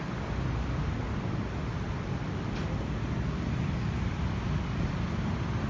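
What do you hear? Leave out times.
Steady, loud rumble of wind buffeting the microphone and motorcycle engines running while riding among many motorcycles in slow traffic.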